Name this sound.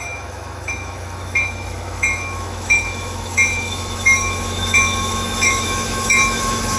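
diesel locomotive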